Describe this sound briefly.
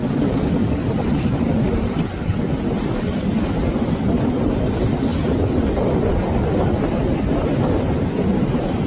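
Small skiff's outboard motor running through choppy, breaking waves, mixed with the rush of surf and wind noise on the microphone.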